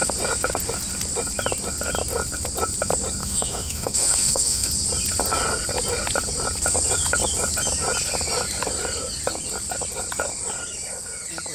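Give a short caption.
A serrated knife cutting rounds off a hand-held eggplant, heard as a run of many short clicks and scrapes. Behind it is a steady high-pitched insect chorus.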